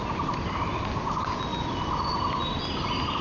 水上, 桃米里, Puli Township - in the woods
morning, in the woods, Bird sounds, Frogs chirping, Water droplets fall foliage
Zoom H2n MS+XY